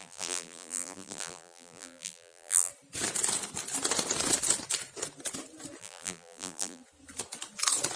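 Close-up crunching and chewing of a crunchy packaged snack (Tak-a-Tak), with crackly crinkling of its plastic wrapper. The crackling is densest about two and a half to four and a half seconds in.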